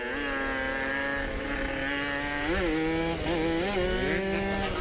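Yamaha RX-King two-stroke single-cylinder motorcycle engine running under way at a steady pitch, with three quick throttle blips that rise and fall in pitch near the middle. A low rumble of wind on the microphone runs underneath.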